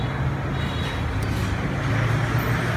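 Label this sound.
traffic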